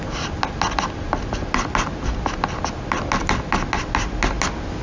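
Palette knife dabbing and scraping thick acrylic paint onto watercolour paper: a quick run of short, faint scratchy strokes that stops about a second before the end.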